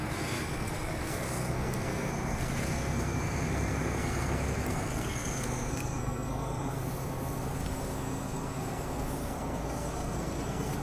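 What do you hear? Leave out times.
Solaris Urbino 18 articulated city bus heard from inside the passenger cabin while it drives.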